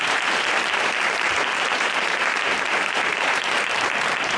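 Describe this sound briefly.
Theatre audience applauding.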